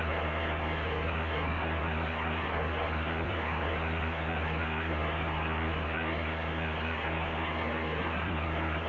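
Cockpit noise of a Mooney M20C in flight: the steady drone of its four-cylinder Lycoming engine and propeller under a constant rushing of air.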